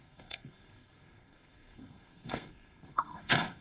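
A few faint clicks and short rustling noises over a quiet line. The loudest is a brief burst of noise a little over three and a half seconds in.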